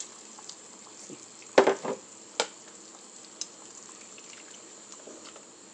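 Pot of pork in tomato sauce simmering with a low sizzle, with water poured in at first and then stirred with a spatula. A cluster of loud knocks against the pot comes about one and a half seconds in, with a single knock a moment later.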